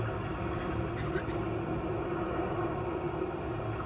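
Steady low rumble and hum inside the cabin of the Disneyland submarine ride vehicle as it cruises.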